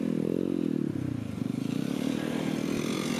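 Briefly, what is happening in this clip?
A column of Vespa scooters riding past at low speed, their small engines running together.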